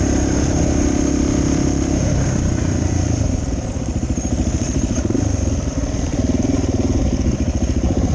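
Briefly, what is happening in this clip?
Suzuki DR 400 single-cylinder dual-sport motorcycle engine running under way, its pitch rising and falling with throttle and gear changes and holding steady in between.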